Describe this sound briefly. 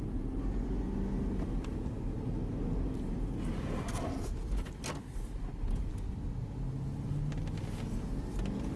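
Chevrolet Tahoe SUV's engine revving up and dropping back again and again, heard from inside the cab, as the truck works free after getting stuck in a hard snowdrift in four-wheel drive. Scattered sharp knocks come through the revving.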